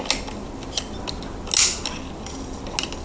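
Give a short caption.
Irregular clicks and taps from fingers handling a small flag-printed cube, a few of them louder than the rest.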